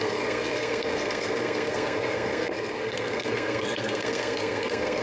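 Minced garlic sizzling and crackling steadily in hot cooking oil in a wok as it sautés, with one sharp knock about halfway through.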